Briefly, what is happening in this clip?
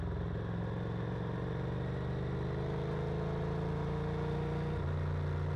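Yamaha TRX850's parallel-twin engine running hard on the road.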